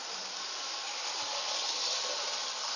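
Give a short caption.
K-Line O-scale toy steam train running around floor-level track: a continuous, even hissing whir from the locomotive's motor and the wheels rolling on the rails.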